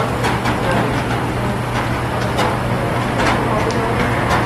月眉里, Guanshan Township - Rain and Traffic Sound
Rain and Traffic Sound, In the roadside temple
Zoom H2n MS +XY